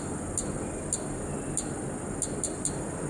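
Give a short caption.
About ten short, high-pitched key-press ticks at an uneven typing pace as a password is tapped out on a CCTV tester's touchscreen keyboard, over a steady faint high hiss.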